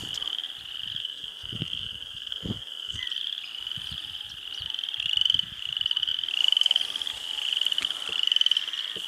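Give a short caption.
Dense chorus of frogs.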